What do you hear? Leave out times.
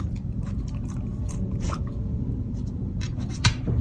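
Shiba Inu faintly biting and chewing chunks of baked sweet potato, with scattered short clicks.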